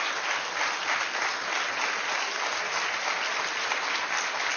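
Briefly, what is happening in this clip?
Audience applauding.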